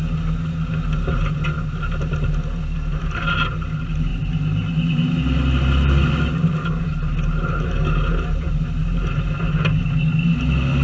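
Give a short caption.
4x4 running and crawling over a rocky dirt trail: steady engine and heavy low rumble, with scattered knocks and clatters as the tyres roll over stones.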